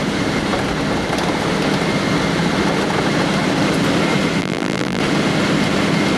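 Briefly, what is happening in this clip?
Steady cabin noise inside a Boeing 777-200ER taxiing after landing: a continuous hum of the aircraft's engines and air conditioning with the rumble of the airliner rolling along the taxiway.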